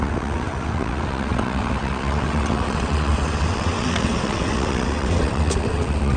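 Road traffic around a car park and access road: cars running past and idling, heard as a steady low rumble.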